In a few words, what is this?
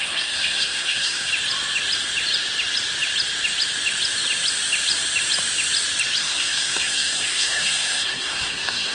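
insects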